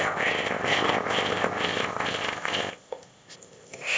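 A domestic cat purring, a fast rattling pulse that swells and eases about three times a second and stops about three seconds in.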